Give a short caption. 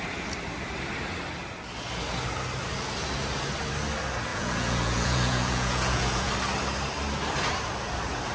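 Road traffic noise from passing vehicles, a steady rumbling hiss.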